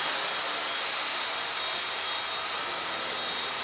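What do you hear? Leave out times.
Blade SR electric RC helicopter in flight: a steady high whine from its electric motor and spinning rotors, with the whirr of its wooden main blades.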